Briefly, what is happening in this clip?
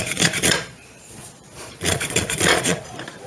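Lime rind being zested on a small metal box grater.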